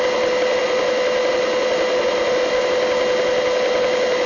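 Helicopter in flight heard through the crew intercom: a steady, loud rushing noise with one unchanging mid-pitched whine running through it.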